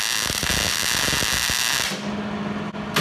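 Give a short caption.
A few ringing metal clanks.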